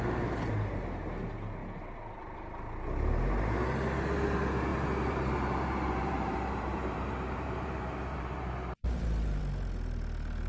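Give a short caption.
Small electric motor of a homemade toy tractor running steadily.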